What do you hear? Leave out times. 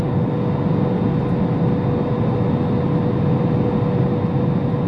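Steady cabin noise of a jet airliner on approach to landing: engine and airflow noise with a steady whine.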